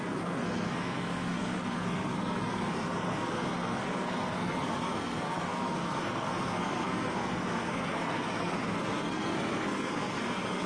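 A heavy truck's engine running steadily as it drives up out of surf onto the beach, under a continuous rush of wind and waves.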